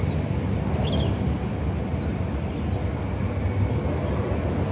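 Outdoor background rumble, steady and low, with a small bird chirping repeatedly over it, about once or twice a second.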